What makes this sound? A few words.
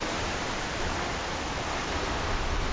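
waterfall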